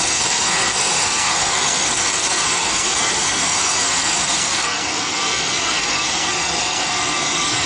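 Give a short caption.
Homemade sawmill cutting lengthwise through a coconut-palm log, a steady mechanical running with a bright hiss from the blade in the wood.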